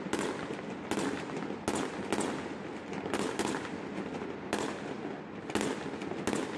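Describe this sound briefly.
Fireworks display.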